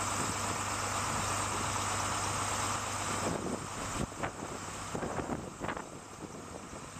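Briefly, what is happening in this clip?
Volvo truck engine running steadily to drive the Hiab 435K crane's hydraulics while the boom is raised and extended. The sound shifts and dips a few times as the crane is worked, with scattered short knocks.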